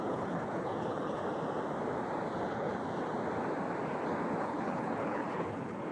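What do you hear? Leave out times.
Rocky stream rushing over boulders and through rapids: a loud, steady rush of white water.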